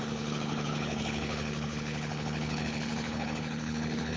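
Diesel pickup engine running loud and steady at a constant pitch, with no rise or fall in revs.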